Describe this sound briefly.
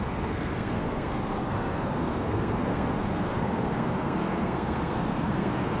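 Steady rushing road noise from riding a 2000 W e-bike with a geared motor.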